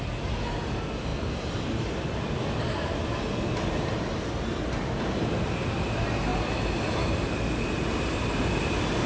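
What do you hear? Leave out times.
New York City Subway train pulling into the station: a rumble that grows as it approaches, wheels clattering over the rail joints as it runs in alongside the platform with a high, steady squeal.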